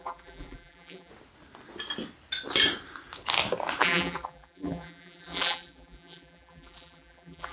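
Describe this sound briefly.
Footsteps crunching over grit and broken plaster debris.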